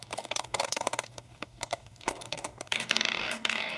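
Small aura rose quartz spheres clicking against each other and the plastic drawer as a hand picks through them: a string of sharp clicks, with a denser rattle for about a second near the end.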